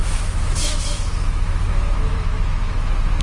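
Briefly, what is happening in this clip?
Steady low engine rumble heard from inside a vehicle cab aboard a river ferry.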